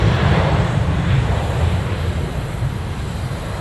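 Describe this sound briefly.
Boeing 737-700's twin CFM56-7B turbofan engines at takeoff thrust, a low rumble with a rushing hiss that grows as the jet rolls down the runway.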